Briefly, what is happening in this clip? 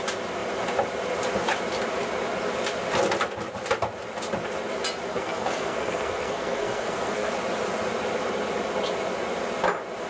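Steady drone of a fishing boat's engine, with scattered knocks and clatter from work on the deck.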